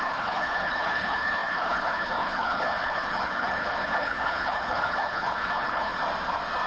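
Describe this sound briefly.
Model railroad freight cars rolling past close by: a steady rolling noise of metal wheels on the rails, with a thin steady high whine running through it.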